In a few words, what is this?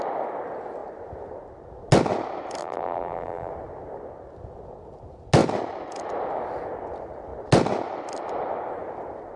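revolver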